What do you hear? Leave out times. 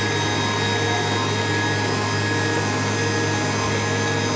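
Electric hand mixer running steadily as it beats egg yolks and sugar into a sponge batter while flour is added, with a stand mixer whisking egg whites alongside.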